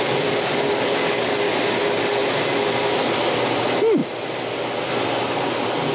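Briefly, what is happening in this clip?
Steady rushing, blower-like noise from the CNC router's equipment running while its drag knife cuts cardboard, spindle off, with a faint steady tone underneath.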